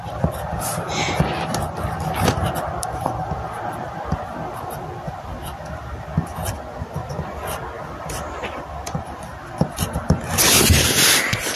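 Handling noise: cloth rubbing and scraping over a phone's microphone, with scattered small clicks and a louder rustle about ten and a half seconds in.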